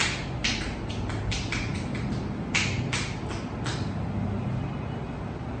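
Massage hands working over a leg: a quick run of short, hissy rubbing or patting strokes on skin and clothing, about three a second, stopping about four seconds in. A low steady hum underneath.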